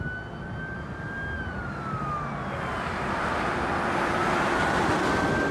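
Fire engine siren on a slow wail, its pitch sliding down and then back up. A pickup truck drives past, its road noise swelling about three and a half to four and a half seconds in.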